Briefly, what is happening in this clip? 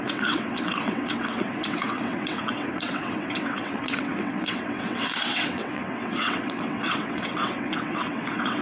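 Crunching bites into a raw apple and chewing close to the microphone, a steady run of crisp, wet crunches.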